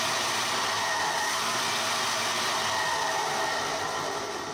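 A 6000-watt, 72-volt electric motor spinning a mini bike's raised rear wheel at high speed: a loud, steady whir with a whine in it, dying away near the end as it slows.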